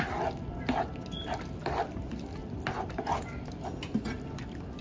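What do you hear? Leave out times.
A slotted spoon stirring wet ground turkey with salsa and water in a nonstick skillet: squishing with irregular clicks and scrapes of the spoon against the pan.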